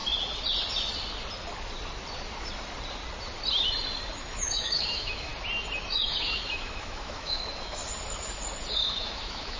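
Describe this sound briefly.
Birds chirping and warbling in short phrases again and again over a steady faint hiss.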